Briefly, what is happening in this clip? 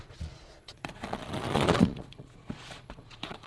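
Cardboard box being handled and its taped lid worked open.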